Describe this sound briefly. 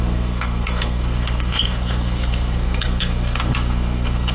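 Scattered light metallic clicks and taps as the metal mechanism plate and small parts of a GE Wildcat portable record player are handled and fitted back together.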